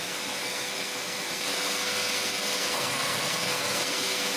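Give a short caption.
Bambu Lab P1S 3D printer running a print.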